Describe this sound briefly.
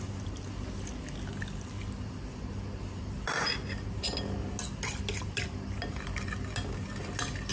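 Metal spoon clinking and scraping against a ceramic bowl while stirring sauce, in two spells of quick taps.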